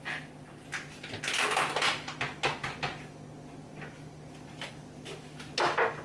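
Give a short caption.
Kitchen clatter of dishes and utensils clinking and being set down on a counter, in scattered short bursts with quiet gaps, over a faint steady hum.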